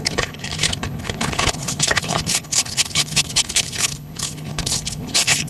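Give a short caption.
Masking tape and sticker masks being peeled off spray-painted depron foam, with irregular scraping, crackling and small taps as the pieces are handled. A craft knife picks at tape edges along the way.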